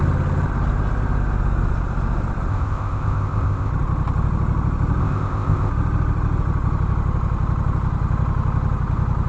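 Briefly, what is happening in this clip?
Honda Rebel 1100 DCT's parallel-twin engine running at low road speed in slow traffic, a low engine note that swells and eases a little with the throttle.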